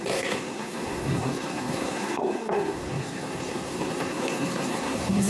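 Potato stew in a steel wok boiling on a gas stove, a steady bubbling hiss with a few short sharp clicks.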